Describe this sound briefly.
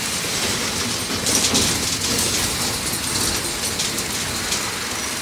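Mercedes-Benz OM-924 LA four-cylinder inline diesel engine of an OF-1722M city bus running with a steady low hum, mixed with light clicks and rattles.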